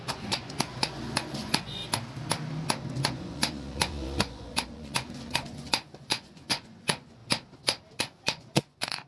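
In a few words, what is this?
hammer on anvil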